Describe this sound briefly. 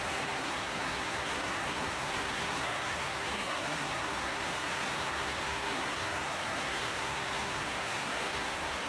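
Steady rain falling, an even, unbroken hiss with no thunder or single drops standing out.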